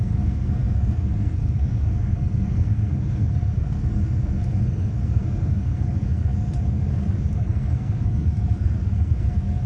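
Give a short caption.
Steady low rumble heard inside the cabin of a Boeing 787-10 airliner taxiing with its engines at low power, with a thin steady whine above it and a few faint clicks.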